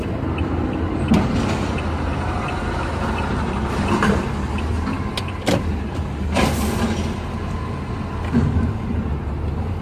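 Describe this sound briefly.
Car heard from inside the cabin while being driven.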